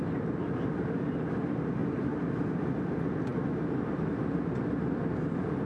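Airliner cabin noise in flight, heard from a window seat: a steady, even rush of engines and airflow, heaviest in the low end, unchanging throughout.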